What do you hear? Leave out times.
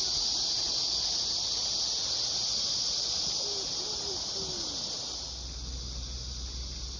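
Steady, high-pitched drone of insects calling in a continuous chorus.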